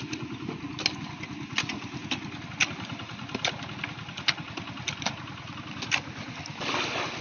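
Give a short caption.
A small engine running steadily.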